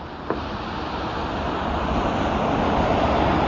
Soundscapes > Urban
Bus driving by recorded on an iPhone in an urban area.